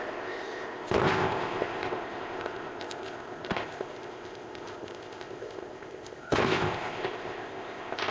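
Aerial firework shells bursting. There is a sharp bang about a second in and another about six and a half seconds in, each trailing off in echo, with a few fainter pops between them and a softer bang near the end.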